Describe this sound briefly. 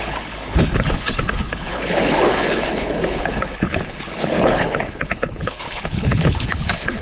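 Open canoes being paddled through shallow water: irregular paddle splashes and knocks of paddles against the hull, with wind on the microphone.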